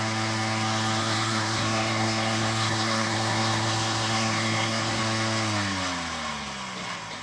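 Cotton candy machine's copper spinner head, driven by its motor from a battery charger, spinning at speed with a steady hum and whirring hiss. It runs smooth and well centred. About six seconds in the power is cut and it spins down, the hum falling in pitch and fading.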